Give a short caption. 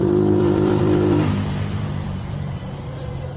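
A motor vehicle drives past.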